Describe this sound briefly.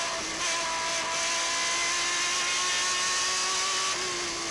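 The BMW engine of a Breda sports-prototype race car, heard from its open cockpit, is driven hard up through the gears.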